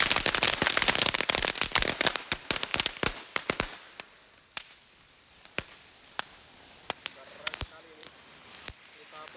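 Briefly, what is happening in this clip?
A big heap of sparklers, fountain cones and dino-egg crackers burning together: a loud, dense fizzing hiss full of crackling pops.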